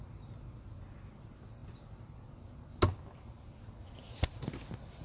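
An 8-inch fixed-blade knife, a Busse Combat Hellrazor, stuck point-first into a wooden stump with one sharp impact about three seconds in, followed a second and a half later by a smaller knock and a few light clicks.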